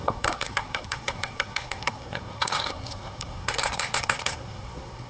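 A quick, even run of light clicks or taps, about seven a second, then a brief rustle and a second, shorter run of clicks.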